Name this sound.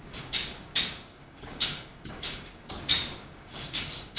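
rattle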